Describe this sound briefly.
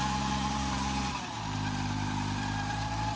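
John Deere tractor's diesel engine running steadily while driving a PARAM rotavator through the soil, with a steady high whine over the engine note.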